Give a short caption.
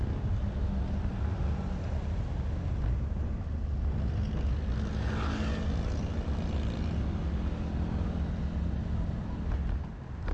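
Road traffic heard from a bicycle riding alongside it: a steady low rumble of vehicle engines and tyres.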